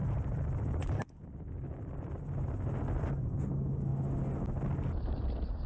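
Helicopter rotor and engine noise with wind rushing past the open door, a steady low throb. About a second in, a single sharp crack, most likely a shot from the 6.5 Creedmoor rifle, after which the sound dips and builds back up.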